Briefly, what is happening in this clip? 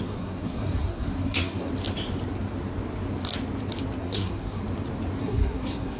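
Small scissors snipping at the bandage on a pigeon's fractured leg: a dozen or so short, sharp snips at uneven intervals, over a steady low hum.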